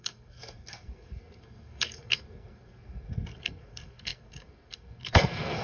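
A dozen or so small, sharp, irregularly spaced clicks from the windage adjustment of a red-dot sight being turned, moving the point of impact slightly right while zeroing. Near the end comes a much louder sharp crack that fades over about a second.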